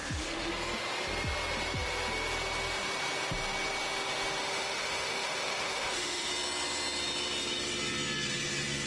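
Table saw running and cutting through a large wood sheet.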